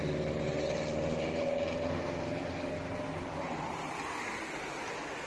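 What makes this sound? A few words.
quad bike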